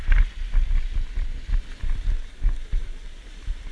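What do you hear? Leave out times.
Snowboard sliding and scraping over groomed snow, with wind buffeting the microphone in a gusty low rumble.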